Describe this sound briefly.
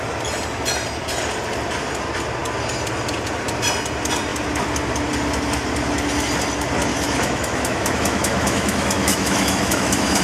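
BNSF diesel locomotives running past close by.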